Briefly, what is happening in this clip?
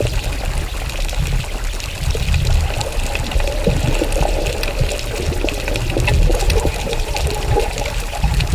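Underwater sound picked up by a submerged camera: a low, uneven rumble of moving water that swells and fades, with many faint scattered clicks.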